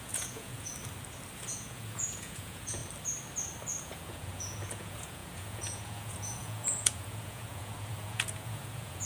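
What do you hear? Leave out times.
Eating sounds: chewing, and roasted small fish being picked apart by hand on banana leaves, with a few sharp crackles.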